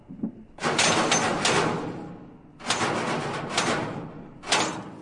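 A series of loud clattering bangs, each ringing away over about a second, in three bunches.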